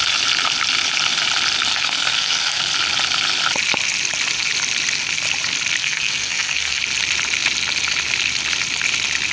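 Fish frying in hot fat in a pan over a wood fire: a steady, dense sizzle full of fine popping crackles, with a few sharper pops about three and a half seconds in.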